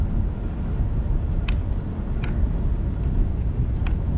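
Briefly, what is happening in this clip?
Steady low rumble of a bicycle ride on a GoPro, mostly wind buffeting the microphone.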